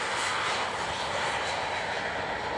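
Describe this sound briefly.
A Boeing 757-200F freighter's twin jet engines spool up to take-off thrust: a whine rises in pitch.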